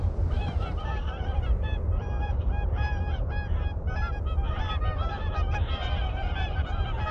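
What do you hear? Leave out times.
A flock of swans calling continuously, many short honking calls overlapping, over a steady low rumble.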